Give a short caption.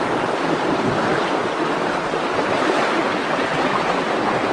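Flowing water of a small trout creek, rushing steadily.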